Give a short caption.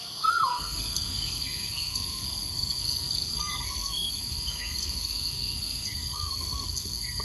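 Tropical forest ambience: a steady high insect drone.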